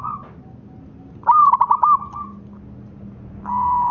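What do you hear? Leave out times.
Zebra dove (perkutut) cooing.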